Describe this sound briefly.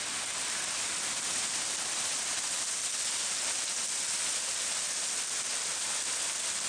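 Heavy rain pouring steadily in a severe thunderstorm.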